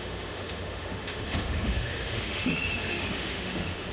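Bus engine idling with a steady low rumble, heard from inside the bus. A few short clicks come about one and a half seconds in, and a faint high tone rises and falls briefly past the middle.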